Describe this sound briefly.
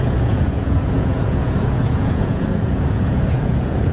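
Steady rumble of street traffic, with vehicle engines running close by.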